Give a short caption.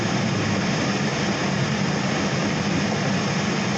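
Steady rush of air over the canopy inside the cockpit of a Schempp-Hirth Duo Discus glider in flight.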